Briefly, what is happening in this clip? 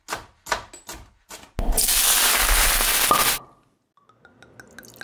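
Liquid dripping a few times.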